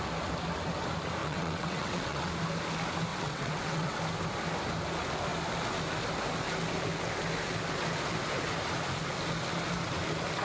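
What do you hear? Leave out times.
Boats moving at idle speed, a WaveRunner personal watercraft and outboard-powered boats: a steady low engine hum over churning water.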